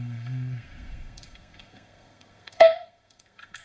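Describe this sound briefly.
Scattered clicks of a computer mouse and keyboard.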